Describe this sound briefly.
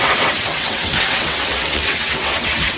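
Pet grooming blow dryer blowing air through its hose nozzle onto a wet dog's coat: a steady, noisy rushing hiss.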